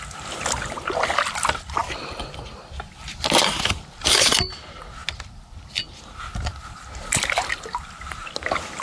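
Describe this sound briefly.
Stand-up paddleboard paddle strokes: the blade dipping and pulling through calm water with soft splashes and drips, and a few sharp knocks along the way.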